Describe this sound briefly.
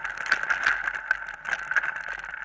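Mountain bike riding along a bumpy dirt forest track: a steady rushing noise with frequent knocks and rattles as the bike goes over the bumps.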